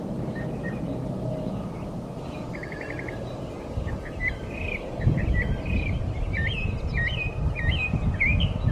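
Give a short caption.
Songbirds singing and calling.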